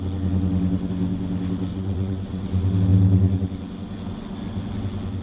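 Ultrasonic transducer running in a water-filled resin tank: a steady low hum under hiss and a constant high-pitched whine. The hum weakens about three and a half seconds in.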